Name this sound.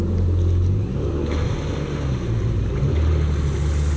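jet ski engine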